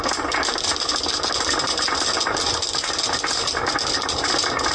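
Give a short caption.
Many glass marbles rolling down a carved wooden wave-track marble run: a continuous rolling rumble full of small clicks as the marbles knock against each other and the wood.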